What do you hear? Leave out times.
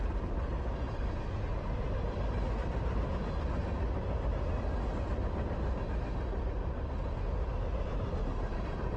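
Freight train of empty container flatcars rolling past at close range: a steady rumble of steel wheels on rail, with the wheels clicking over rail joints now and then.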